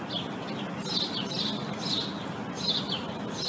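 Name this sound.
chirps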